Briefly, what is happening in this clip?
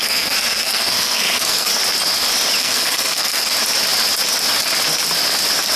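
Steady rain falling on the river and surrounding rainforest, with many fine drop ticks. A continuous high-pitched animal chorus runs underneath, and a few faint short calls come through.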